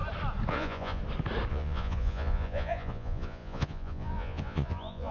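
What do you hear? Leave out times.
Sounds of an amateur football match: players' short shouts and calls across the pitch.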